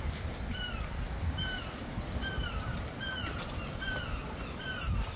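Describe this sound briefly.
Rainwater trickling and dripping off a wet rock overhang over a low rumble.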